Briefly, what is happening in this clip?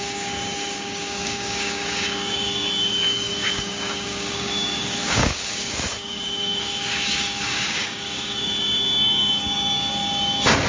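CNC router spindle running with a steady whine while its bit cuts a winding groove through a sheet of board, the cutting making a coarse hiss.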